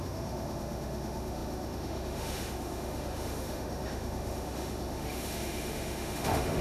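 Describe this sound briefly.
Steady low hum of a JR 119 series electric multiple unit standing at a station.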